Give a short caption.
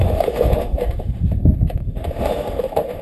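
Old motorbike's engine running with an even firing beat.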